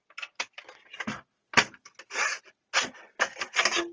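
Steel bottom cover of a bench power supply being slid out of its aluminium frame on metal sliders: a run of scrapes with sharp clicks and knocks as the chassis and panel are handled, and a short squeak near the end.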